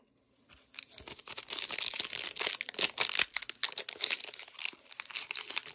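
Plastic wrapper of a trading-card pack crinkling and tearing as it is pulled open by hand: a dense run of crackles that starts about half a second in.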